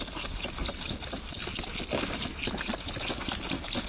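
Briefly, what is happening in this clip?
Two goat kids sucking milk from rubber teats on hand-held bottles, a faint, rapid run of wet clicking and smacking.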